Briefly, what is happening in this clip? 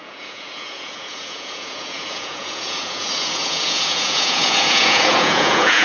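Z50000 Francilien electric train approaching and passing close by, its running rumble and hiss growing steadily louder.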